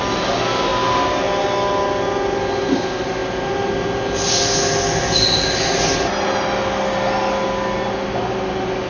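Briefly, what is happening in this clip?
Industrial robot arm and CNC lathe cell running: a steady whirring hum with several fixed tones as the robot moves a part.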